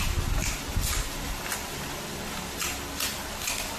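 A person chewing food close to the microphone. Soft low thumps come in the first second, and a string of short, sharp wet mouth clicks runs through the rest.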